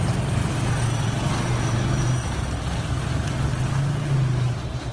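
Motorcycle engine running steadily while being ridden, its pitch rising briefly about four seconds in, then settling back.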